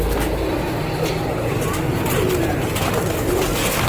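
Domestic pigeons cooing in the background, with a few short clicks and rustles as a young pigeon is handled.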